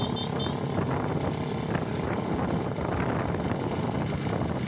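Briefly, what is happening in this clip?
Motorcycle engines running steadily throughout.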